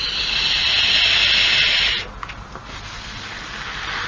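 A steady hiss lasting about two seconds as a vape is drawn on: air pulled through the Captain X3S sub-ohm tank's airflow while the coil fires, on an iJoy Diamond PD270 box mod. It stops suddenly, and a faint exhale follows near the end.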